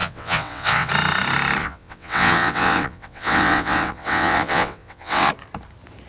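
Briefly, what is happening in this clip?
Cordless drill driver driving a screw into a timber batten.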